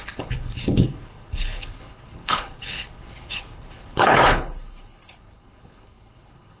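Small clicks and rustles of hands handling fishing line, then one louder knock about four seconds in, as something is set down or picked up on a wooden table.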